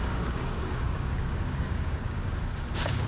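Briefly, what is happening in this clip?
Scrap being shifted and packed into a loaded vehicle: scattered knocks and clatters.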